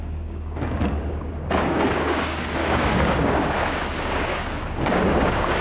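A body plunging into seawater with a heavy splash, then loud rushing, crashing water. The noise surges sharply about one and a half seconds in and again about four and a half seconds in.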